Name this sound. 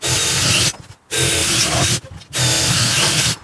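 cordless drill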